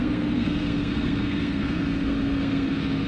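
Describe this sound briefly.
Ducati Panigale V4S's V4 engine through a full Akrapovic titanium racing exhaust, heard from the rider's seat on the move. The revs climb under acceleration.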